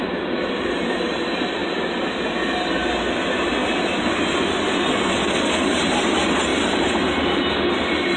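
Freight train tank cars and covered gondolas rolling past, a steady rumble of steel wheels on rail.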